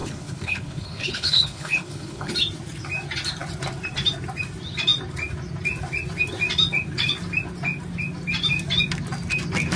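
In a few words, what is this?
dove chick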